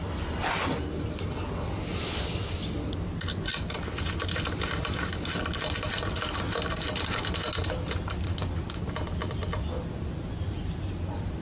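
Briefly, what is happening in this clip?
Rapid, irregular light clicks and metallic rattling as a small threaded fitting is handled and screwed into a charge pipe by hand.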